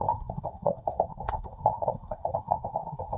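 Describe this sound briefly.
Muffled underwater gurgling and crackling with a low rumble, heard through a GoPro's waterproof housing.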